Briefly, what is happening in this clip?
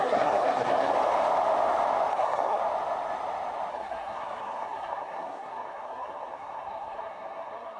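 Steam-hauled train passing at speed: LMS Jubilee Class three-cylinder 4-6-0 locomotive 45699 'Galatea', a Class 47 diesel and a rake of coaches.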